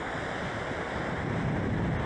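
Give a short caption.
Ocean surf.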